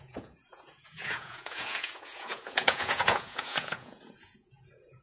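A picture book's paper page being turned: a crisp, crackling rustle from about a second in to about four seconds, then fading.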